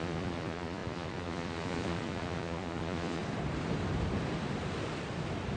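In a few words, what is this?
surf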